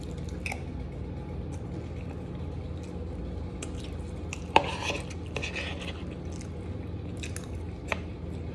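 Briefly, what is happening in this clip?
A metal spoon clinking and scraping in a bowl of pasta as it is stirred and scooped, in several bursts of quick clicks with pauses between.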